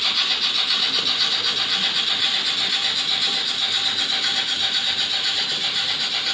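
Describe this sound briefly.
Märklin model steam trains running on the layout.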